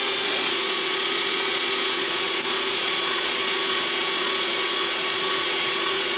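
Electric hand mixer running steadily at a soft level, its wire beaters whipping egg whites into meringue in a glass bowl, with one light tick about two and a half seconds in.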